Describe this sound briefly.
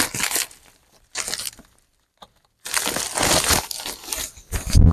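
A plastic shipping mailer bag and a jacket being handled and folded for packing.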